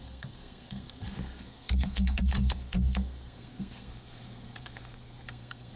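Computer keyboard being typed: a quick run of about seven or eight key strokes between one and a half and three seconds in, entering a new number. Single clicks come a second or so before the run and fainter ones after it.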